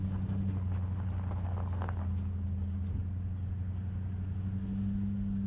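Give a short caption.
Pickup truck driving and towing a loaded firewood trailer: a steady low drone of engine and road.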